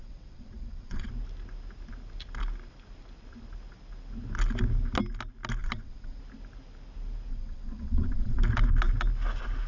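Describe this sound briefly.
A cast net being worked from a kayak: scattered clicks, knocks and rustles of the net, its line and the hull.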